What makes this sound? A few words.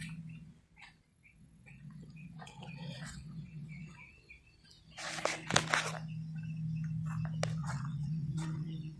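hum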